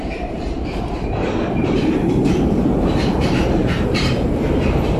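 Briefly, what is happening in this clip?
Eurotunnel shuttle train running through the Channel Tunnel, heard from inside a carriage.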